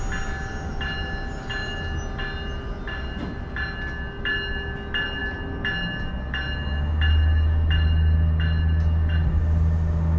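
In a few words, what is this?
train bell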